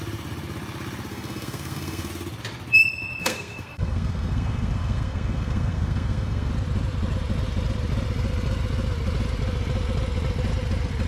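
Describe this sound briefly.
Motorcycle engine running.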